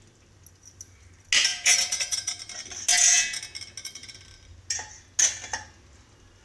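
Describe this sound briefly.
Steel kitchen utensils clattering: a metal spoon knocking and scraping in a steel kadai of curry.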